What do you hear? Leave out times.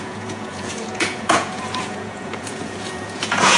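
Handling noise as a clear plastic lens sheet is fitted over the LED board of a light bar: scattered light clicks and taps.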